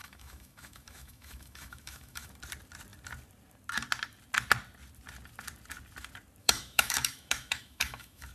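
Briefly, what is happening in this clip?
Hand screwdriver driving an AMD Wraith cooler's mounting screws into the motherboard backplate.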